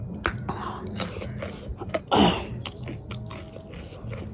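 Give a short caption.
Close-miked chewing and biting of a rice-and-vegetable meal eaten by hand, with many small wet mouth clicks and scattered crunches.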